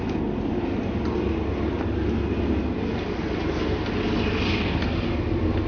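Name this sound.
footsteps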